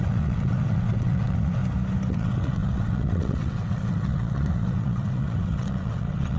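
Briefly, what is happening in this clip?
John Deere tractor's diesel engine running steadily while it pulls a Marshall muck spreader, its rotor and flails throwing dung.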